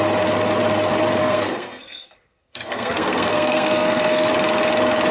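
8mm film projector mechanism running with a steady whine. About one and a half seconds in it winds down and stops. After a short silence it starts again and the whine rises back up to speed as the projector is run the other way.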